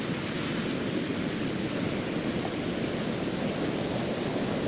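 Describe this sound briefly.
Steady rushing noise of a heavy sea breaking on a shingle beach.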